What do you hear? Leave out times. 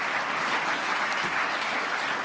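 Audience applauding.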